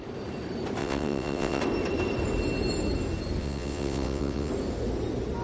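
A steady low rumble with faint, thin high squeals held for a second or two and a few sharp clicks.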